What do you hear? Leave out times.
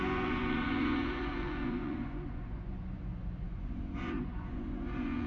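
Diesel locomotive's multi-chime air horn sounding for a grade crossing.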